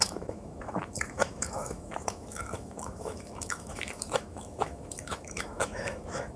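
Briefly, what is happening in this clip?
Close-up chewing of spicy kimchi fried rice and crunchy kimchi: a steady run of small wet mouth clicks and crunches.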